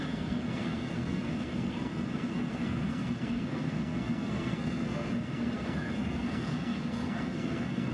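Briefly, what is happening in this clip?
Loaded covered hopper wagons of a heavy freight train rolling past slowly: a steady rumble of steel wheels on the rails, with light clatter over the rail joints.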